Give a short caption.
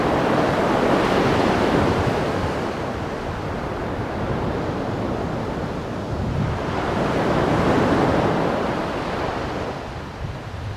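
Small sea waves breaking and washing up a pebble beach.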